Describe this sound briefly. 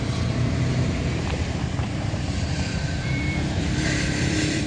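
Low steady rumble of idling engines from the car ferry and the side-by-side UTVs at the landing.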